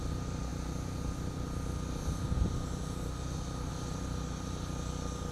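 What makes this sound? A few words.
motor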